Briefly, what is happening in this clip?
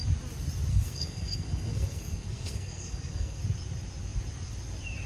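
Forest insects.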